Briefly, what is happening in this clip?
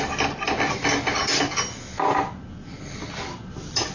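Metal clicks, clanks and rattles from hand-working the stiff miter adjustment at the base of a Delta 10-inch compound miter saw.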